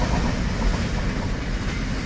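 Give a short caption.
A train rolling past on the CSX St. Louis Line.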